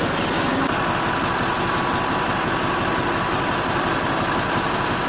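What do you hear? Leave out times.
An engine running steadily.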